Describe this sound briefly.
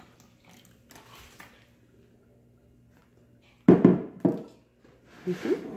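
Milk poured from a glass measuring cup into a stainless steel mixing bowl of pudding mix, a soft splashing pour.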